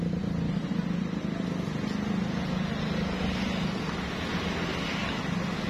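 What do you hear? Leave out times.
Steady engine drone of nearby road traffic.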